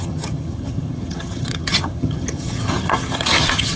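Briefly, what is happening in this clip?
Glossy pages of a large picture book being smoothed and turned by hand: paper rustling and crackling.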